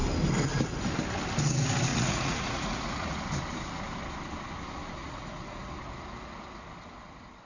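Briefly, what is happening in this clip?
A Vogtlandbahn RegioSprinter railcar's wheels squeal through a curve.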